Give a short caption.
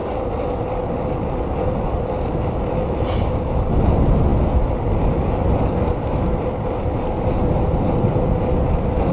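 1997 Giant Iguana mountain bike ridden at speed on a paved road: steady wind rush and tyre noise with a constant hum.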